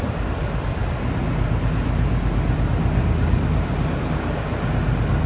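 New Intercity Fleet double-deck electric train rolling past along the platform: a steady low rumble with an even hiss of running noise.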